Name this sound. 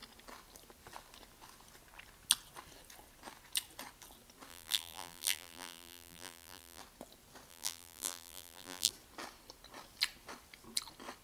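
chewing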